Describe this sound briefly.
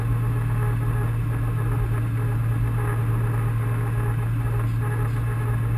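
International Harvester tractor's engine running steadily while pulling a plow through the field, heard from inside the cab as a constant low drone.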